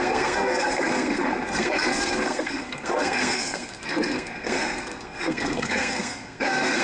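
Computer game sound playing, a busy mix of effects that gets louder suddenly about six seconds in, with keys being pressed on a membrane keyboard.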